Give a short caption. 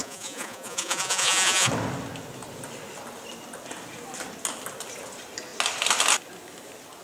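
Table tennis ball ticking off bats and the table during a doubles rally: sharp, scattered clicks with voices in the hall underneath.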